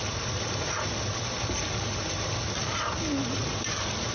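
Chopped okra sizzling as it fries in oil in a wok, stirred with a slotted spatula that clicks against the pan a few times, most sharply a little before four seconds in. The okra is being fried to cook off its slime.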